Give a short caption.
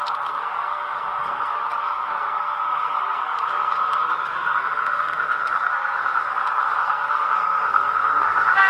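Sound decoder of a Roco model SNCF X 2800 diesel railcar playing its running diesel engine sound through the model's small speaker, thin and without bass. Three horn blasts sound over it.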